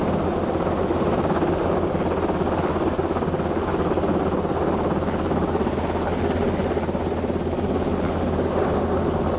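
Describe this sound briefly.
Coastguard helicopter hovering close overhead, a loud, steady rotor and engine din, mixed with rushing wind and sea from the lifeboat under way.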